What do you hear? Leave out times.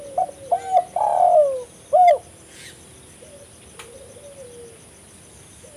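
Spotted dove cooing.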